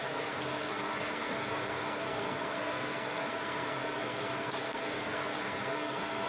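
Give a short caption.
Steady hum of a fiber laser marking machine's cooling fan, with a few faint ticks now and then.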